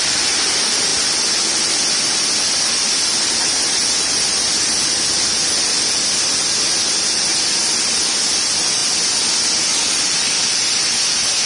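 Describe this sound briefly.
Multiblade block cutter's large circular saw blade cutting through a stone block under its cooling water spray: a loud, steady hiss with a high-pitched edge.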